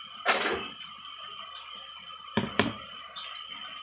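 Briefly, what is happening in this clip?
Kitchen clatter: a few knocks.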